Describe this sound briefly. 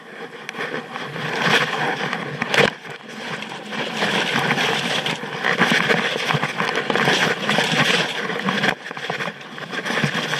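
Skis scraping over snow through a run of turns, with scattered sharp clicks and knocks.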